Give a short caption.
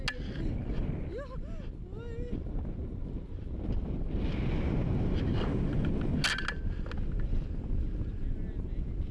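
Wind buffeting the camera's microphone in flight under a tandem paraglider, a loud rumble that surges and eases.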